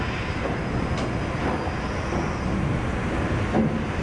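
The paddle steamer Waverley's 1946 Rankin & Blackmore triple-expansion steam engine running under way, its cranks and connecting rods turning. A loud, steady mechanical din, with a couple of faint ticks.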